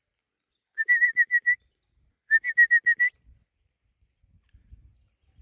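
A bird's whistled calls: two quick runs of six or seven short, high, slightly rising chirps, each run lasting under a second.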